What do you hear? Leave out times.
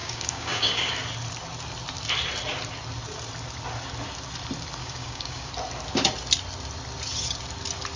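Lumpia frying in hot oil.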